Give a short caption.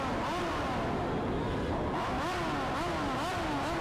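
A pack of sport motorcycles rolling slowly through a concrete underpass, several riders blipping their throttles so that engine pitches repeatedly rise and fall over a steady low rumble.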